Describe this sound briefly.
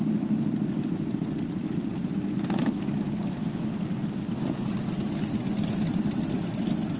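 Loud, steady engine noise from a long column of motorcycles, mostly cruisers, riding slowly past one after another.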